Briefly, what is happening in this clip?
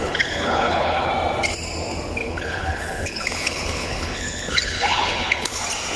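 Badminton rally: shoes squeaking on the court floor as players move, with a few sharp racket strikes on the shuttlecock.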